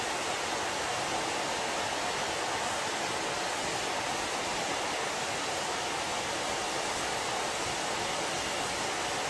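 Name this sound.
cutting torch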